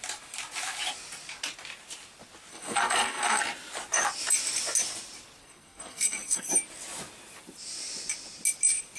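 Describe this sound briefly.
Steel tools and small metal parts clinking and rattling as they are rummaged through and handled to get a reamer out.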